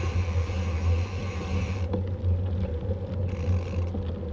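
Mountain bike riding on a dirt trail, heard from a camera on the bike or helmet: a steady low rumble of wind and tyres on the ground. Over it a high buzzing hiss runs for the first two seconds, stops, and comes back briefly near the end.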